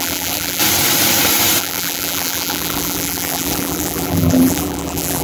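Chicken breast frying in melted butter in a pan, a steady sizzle that fades noticeably about two and a half seconds in.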